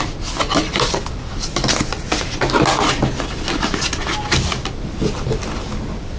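Paper and cardstock of a handmade junk journal rustling and clicking as a small picture card is handled and slid into a paper pocket, with a sharper snap about three seconds in.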